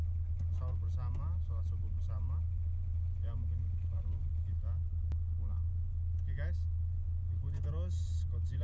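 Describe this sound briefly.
A vehicle engine running with a steady low drone, heard from inside the cabin.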